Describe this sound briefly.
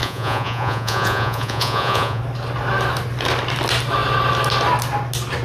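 Irregular crackling and clicking of the clear plastic carrier sheet on heat-transfer vinyl as it is rubbed and peeled off a cotton T-shirt, over a low steady hum.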